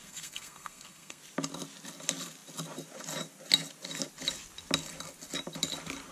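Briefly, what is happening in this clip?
A small stiff brush scrubbing the paint-stripped metal body of a 1:64 die-cast Chevrolet Silverado toy truck in rapid strokes, brushing away paint softened by a thinner bath.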